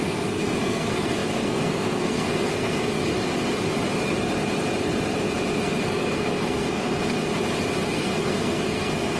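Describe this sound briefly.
Steady, unbroken machine hum with a constant high whine over it.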